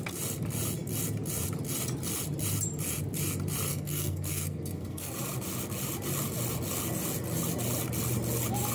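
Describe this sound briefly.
A metalworking machine running with a steady low hum under a rapid, regular scraping of metal being cut or ground.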